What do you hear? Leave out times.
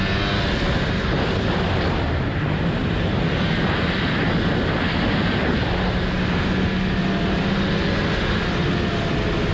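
Snowmobile engine running steadily at trail speed, its pitch wavering slightly up and down with the throttle.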